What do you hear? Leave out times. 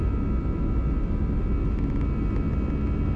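Airbus A320 jet engines heard from inside the cabin, over a loud, steady low rumble.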